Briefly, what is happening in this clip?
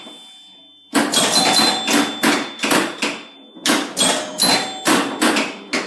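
The 1975 Gottlieb Pin Up electro-mechanical pinball machine in play: rapid clacking of flippers, bumpers and stepping score reels in busy clusters. Over them ring the scoring chimes as points are made. A few short lulls break the run.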